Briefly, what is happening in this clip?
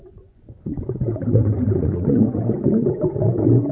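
A snorkeler's breathing through a snorkel, heard muffled underwater.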